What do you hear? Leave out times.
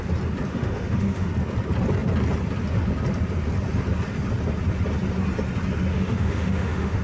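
Steady road and engine rumble heard from inside a moving car's cabin.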